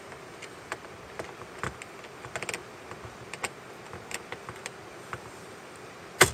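Phillips screwdriver working a kayak seat bolt, making scattered light clicks, then one sharp knock near the end as the screwdriver handle is struck with the palm to break the seat plate free.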